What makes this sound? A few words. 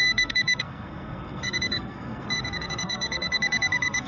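pinpointer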